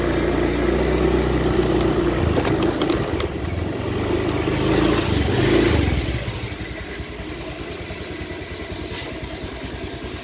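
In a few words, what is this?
scooter engine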